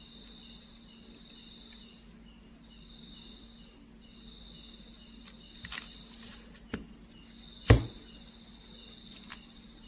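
A few sharp clicks and knocks from handling an opened smartphone and pressing on its plastic frame, the loudest about seven and a half seconds in. Behind them, insects trill and chirp steadily in stretches of a second or two, over a faint low hum.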